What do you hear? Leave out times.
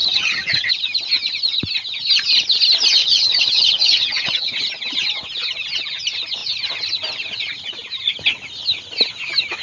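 A flock of young broiler chickens peeping continuously, many high chirps overlapping into one dense chatter that swells louder in places.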